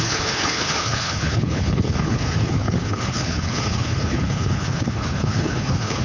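A vehicle on the move: steady engine and road noise with wind on the microphone, growing louder about one and a half seconds in.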